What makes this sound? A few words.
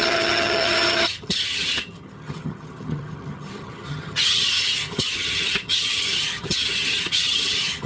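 air pump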